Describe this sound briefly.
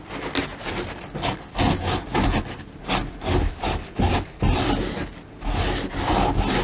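Cloth rubbing a finishing compound into a leather cuff, a run of quick, uneven scuffing strokes.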